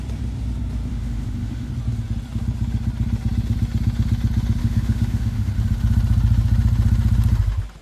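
2009 Triumph Bonneville T100's 865 cc carburetted parallel-twin engine running as the motorcycle rides toward the listener. It grows steadily louder as it approaches, then cuts off abruptly about seven and a half seconds in.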